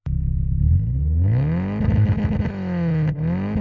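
Yugo's 1.6-litre 8-valve four-cylinder engine revved hard through a free-flowing aftermarket exhaust. It climbs quickly from idle and then stutters against the rev limiter, with crackles from the exhaust. It dips briefly near the end and climbs straight back to the limiter.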